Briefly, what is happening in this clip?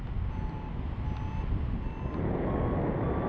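Paragliding variometer beeping in rapid pulses.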